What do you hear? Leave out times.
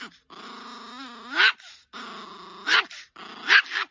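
A long-haired chihuahua growling and grumbling in drawn-out, wavering stretches, broken by several sharp yaps.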